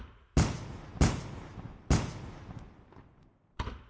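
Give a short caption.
Fireworks bursting overhead: a rapid string of sharp bangs, each trailing off in a long echoing tail, coming in clusters with brief silent gaps between them.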